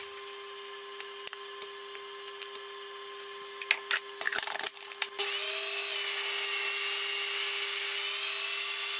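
Food processor motor switched on about halfway through, after a few clatters of handling, and running for about four seconds with a steady high whir that wavers slightly in pitch as it mixes flour into cake batter, then stopping just before the end.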